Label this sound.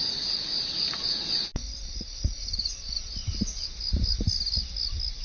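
crickets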